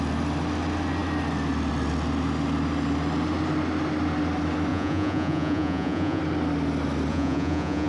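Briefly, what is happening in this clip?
Heavy diesel engines of a Caterpillar 375L hydraulic excavator and a Terex 3066C articulated dump truck running, a loud, steady drone.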